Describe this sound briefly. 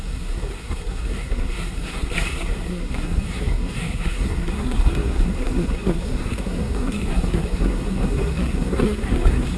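Wheels of a luge cart rolling down the track: a steady low rumble with wind on the microphone, growing a little louder as the cart picks up speed.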